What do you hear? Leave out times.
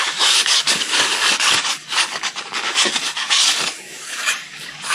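A paper shop towel rubbing and rustling as a gloved hand wipes the oil filter and the aluminium sump clean, in irregular scuffs, with a few dull knocks.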